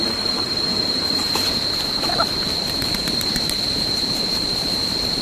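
Steady high-pitched insect drone, with a few faint clicks, the sharpest a little past halfway.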